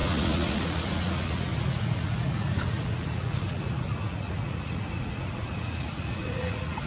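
Steady forest ambience: a constant high-pitched insect drone over a hiss, with a low hum beneath.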